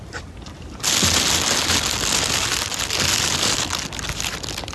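Plastic bag crinkling and rustling close to the microphone as it is handled, starting about a second in and stopping shortly before the end.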